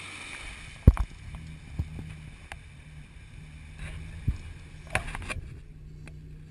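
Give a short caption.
A pickup truck's engine runs at low speed while its tyres push through deep muddy water, with the wash and splash of water along the body. A few sharp knocks break in.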